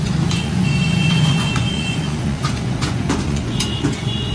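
Gas burner roaring steadily under a pot of chai, with the ladle clicking and scraping against the metal pot, making a brief high ringing about a second in and again near the end.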